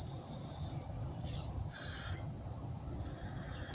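Steady high-pitched chorus of insects.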